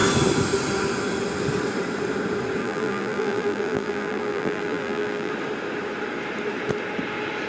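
A train moving away, its running noise fading steadily, with a steady hum and a few faint clicks of wheels over rail joints.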